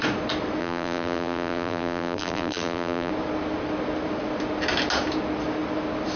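Push-buttons on a railway signal box's route-setting panel clicking as they are pressed to set a train's route: sharp clicks, mostly in close pairs or quick clusters, a second or two apart, over a steady faint hum.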